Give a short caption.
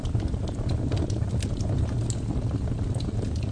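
Wood fire crackling in a fireplace: irregular sharp snaps and pops over a steady low rumble of the burning fire.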